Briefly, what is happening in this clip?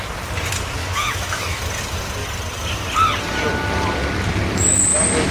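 Outdoor street ambience fading in and growing louder.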